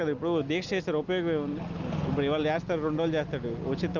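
A man speaking Telugu in an interview, close to the microphone, over a steady low hum.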